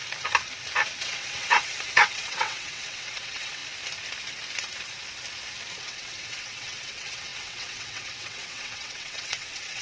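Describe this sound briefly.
Chicken and kimchi fried rice sizzling steadily in a grill pan on a portable gas stove.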